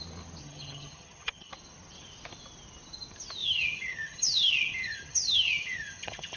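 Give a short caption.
Northern cardinal singing.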